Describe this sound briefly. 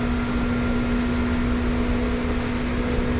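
Seibu 2000 series field-chopper electric train running at a steady speed, heard from inside the passenger car. An even running noise carries a steady hum that holds one pitch, with the air conditioning running at full.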